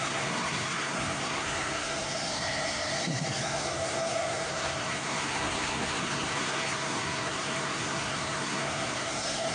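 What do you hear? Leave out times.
Handheld cordless vacuum cleaner running steadily with a constant whine, its nozzle being drawn over a cat's fur.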